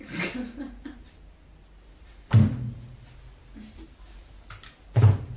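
Two loud, dull thuds about two and a half seconds apart, from things being handled and put down while packing up. A short rustle of paper files comes about half a second in.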